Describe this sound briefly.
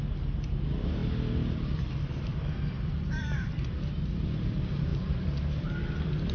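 Steady low rumble of road traffic.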